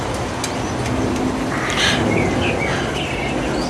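Small birds chirping a few short calls, mostly around the middle, over a steady low background hum.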